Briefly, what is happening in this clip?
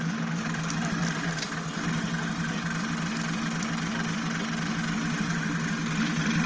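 Engine of a tube-frame off-road buggy running at low, steady revs as it crawls down a steep wooded bank, with a few sharp cracks along the way.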